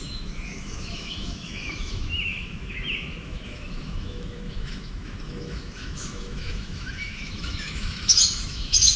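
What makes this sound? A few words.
bird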